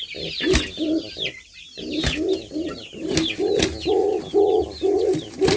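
Birds calling: a run of short, low calls, a few a second, under higher chirping, with about five sharp knocks scattered through.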